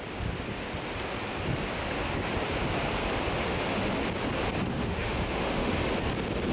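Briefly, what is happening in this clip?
Pacific Ocean surf breaking and washing up a sandy beach, with wind buffeting the microphone.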